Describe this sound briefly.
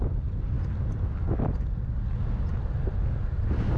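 Wind buffeting the microphone: a steady low rumble.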